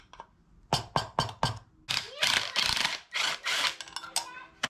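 Several sharp metal taps of a hammer on a screwdriver, bending out the tabs on the rear sprocket bolts. Then, from about two seconds in, a cordless impact driver rattles hard as it breaks the bolts loose, followed by a steady motor whine with a few clicks that stops suddenly.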